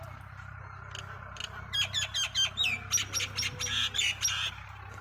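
A bird calling in a rapid run of sharp, sweeping chirps for about three seconds, starting about a second in, over a steady low hum.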